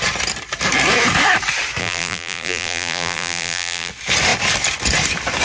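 Rustling of a fabric bag and a charger cable being handled, with scattered light knocks, as a ventilator car charger is pushed into the bag's side pocket.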